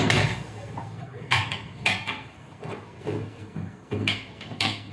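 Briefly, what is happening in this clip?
Irregular clicks, knocks and short scrapes of a screwdriver and soldering iron working against the metal chassis and circuit board of an opened inverter welding machine.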